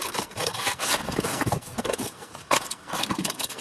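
Clear plastic packaging crinkling and cardboard rustling and scraping as a toy RC excavator is pulled out of its box, an irregular run of crackles and rubs.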